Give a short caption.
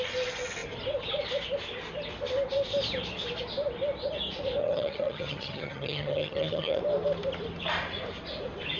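Small garden birds at a feeder (weavers, sparrows and bulbuls) keep up a stream of chirps and chattering calls.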